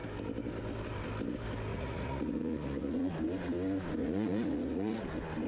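Dirt bike engine running under load, its pitch rising and falling quickly and repeatedly as the throttle is worked.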